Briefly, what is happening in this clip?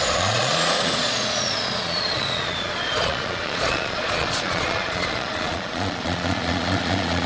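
Turbocharged International pulling tractor's diesel engine running and being revved while hooked to the sled.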